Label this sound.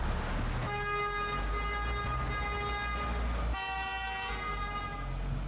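car horn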